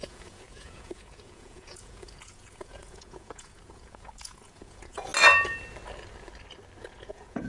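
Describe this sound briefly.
Close-up chewing of crispy fried chicken and rice, with small irregular wet mouth clicks and crunches.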